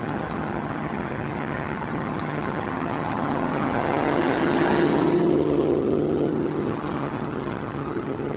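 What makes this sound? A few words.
motorboat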